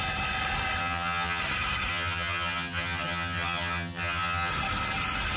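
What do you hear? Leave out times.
Huina RC excavator's electric drive motors and gearboxes whining as it drives on its tracks.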